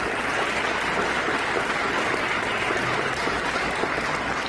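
Audience applauding with steady, dense clapping.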